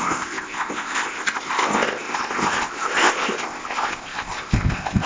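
Water splashing and sloshing as a netful of live fish thrash at the surface and hands work through them, in irregular bursts.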